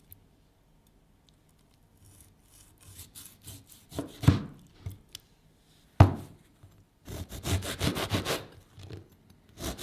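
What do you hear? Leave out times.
A kitchen knife sawing through slices of seared steak, each cut ending in a sharp knock of the blade on a plastic cutting board.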